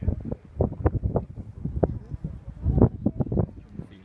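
Wind buffeting a phone's microphone: irregular rumbling gusts, loudest about three seconds in.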